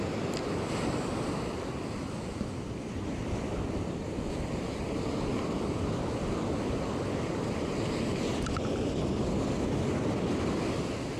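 Ocean surf breaking and washing up the beach, with wind buffeting the microphone; the wash swells about nine and a half seconds in, then eases.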